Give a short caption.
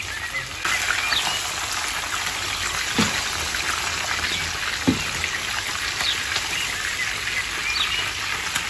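Whole sea bream shallow-frying in hot oil in a frying pan.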